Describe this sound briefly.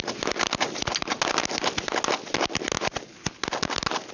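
A string of red firecrackers going off.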